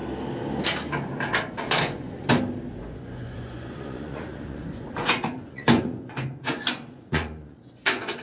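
Knocks and clanks of cargo boxes being shifted against a pickup truck's metal bed and side rails, about eight sharp hits spread out, over a steady low hum that drops away near the end.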